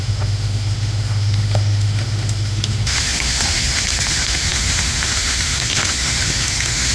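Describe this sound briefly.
Steady rain falling.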